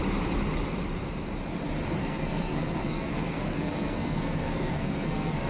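Large coaches' diesel engines idling and running in a bus yard, giving a steady engine noise with no distinct events.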